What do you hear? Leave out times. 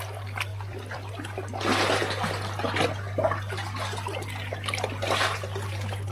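Small sea waves lapping and splashing against shoreline rocks.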